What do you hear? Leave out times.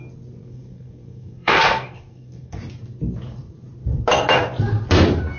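Dishes being put away from a drying rack.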